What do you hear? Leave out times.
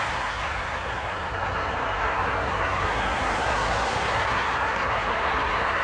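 Airliner engines running on an airfield.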